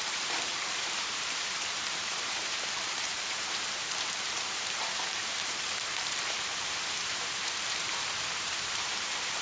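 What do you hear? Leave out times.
Steady rain falling: an even hiss, with a couple of louder drops now and then.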